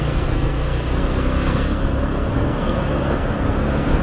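Motorcycle engine running steadily, with no change in pitch or level.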